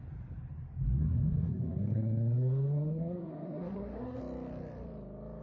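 2017 Ford Mustang GT's 5.0 L V8 through an X-Force Varex valved cat-back exhaust with the valves open, pulling away hard. About half a second in it jumps in loudness and the revs climb; near the end the pitch drops at an upshift and the sound fades as the car moves off.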